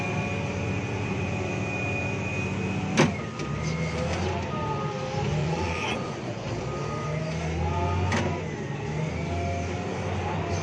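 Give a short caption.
Caterpillar 950G wheel loader's diesel engine working under load in the cab, its pitch rising and falling as it pushes coal, with a high whine that dips and returns. Five sharp knocks are spread through it.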